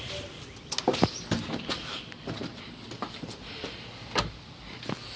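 Door handle and latch clicking and knocking as a door is opened and shut, a few sharp clicks scattered through.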